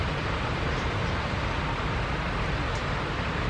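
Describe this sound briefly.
Steady jet engine noise from airliners moving on a wet airport surface: a low rumble under a broad, even hiss.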